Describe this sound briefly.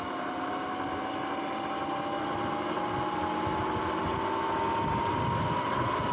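Sur-Ron X electric dirt bike's motor and chain drive whining under way.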